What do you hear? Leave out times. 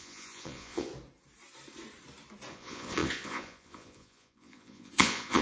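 Cardboard shipping box being handled and pried open: irregular rustling and scraping of cardboard, with several sharp knocks and taps.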